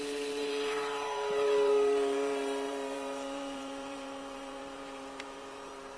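Electric motor and propeller of a Multiplex Mentor RC model plane on take-off and climb-out: a steady whine that grows louder, peaks about one and a half seconds in, then drops slightly in pitch and fades as the plane climbs away.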